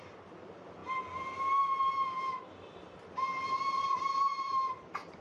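Bamboo flute blown in long held notes, all on much the same pitch: two full notes, then a third starting near the end, with a brief click just before it.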